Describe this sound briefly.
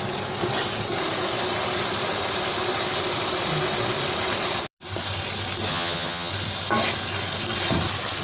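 Chicken curry with potatoes sizzling in its oil in a metal kadai as it is fried down (kosha), stirred and scraped with a metal spatula. A steady sizzle with frequent short clicks of the spatula against the pan.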